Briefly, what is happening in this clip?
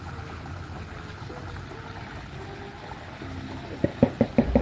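Water from a recirculating pond system's outlet pipe splashing steadily into a small fish pond.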